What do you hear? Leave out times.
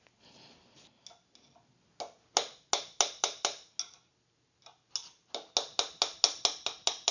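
Ball-peen hammer tapping a steel tube driver to drive a new bearing into the crossfeed housing bore of a cast-iron tool and cutter grinder base.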